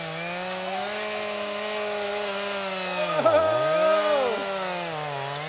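Chainsaw running at high speed. Its pitch sags and recovers as it bites into the tree trunk, most deeply about three seconds in and again near the end.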